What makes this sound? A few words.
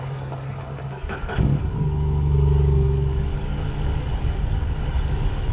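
motorcycle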